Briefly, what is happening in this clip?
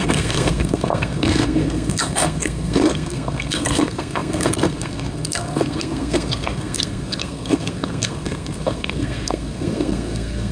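Close-miked crunching bites and chewing of raw kamias (bilimbi) fruit: a dense run of sharp, crisp crunches.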